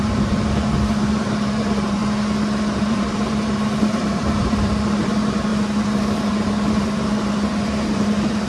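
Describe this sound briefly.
Engine of a bangka outrigger boat running with a steady drone while under way, over a hiss of water and wind.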